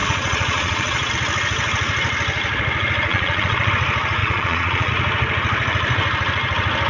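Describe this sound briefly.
Passenger boat's motor running steadily.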